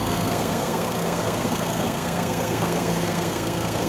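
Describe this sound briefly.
Small stationary engine driving a sugarcane juice crusher, running steadily as cane stalks are fed through its rollers.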